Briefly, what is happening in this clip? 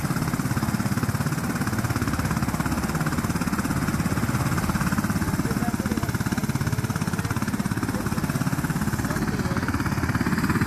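Black Hawk helicopter running on the ground before takeoff: its twin turboshaft engines and turning main rotor make a loud, steady, rapidly pulsing chop.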